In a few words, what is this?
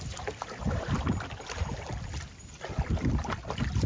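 wind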